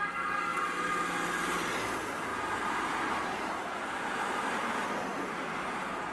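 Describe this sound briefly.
Ambulance siren, a two-tone wail, growing louder as the ambulance approaches.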